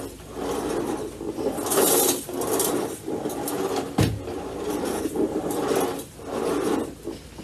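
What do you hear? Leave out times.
Bissell Chicago Skyline manual carpet sweeper pushed back and forth over carpet, its brush roll rasping in repeated strokes as it picks up scattered minute rice.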